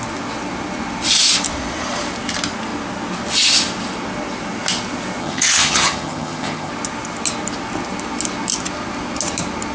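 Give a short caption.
Small hand tools working on a phone's internals: sharp, irregular clicks of metal tweezers and a plastic pry tool against the frame and small parts, with a few short rustling scrapes.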